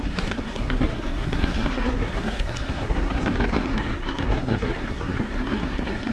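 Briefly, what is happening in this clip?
Kona Process X mountain bike descending rough singletrack at speed: wind buffeting the action camera's microphone over the hiss of tyres on dirt and rock, with the bike knocking and rattling over bumps.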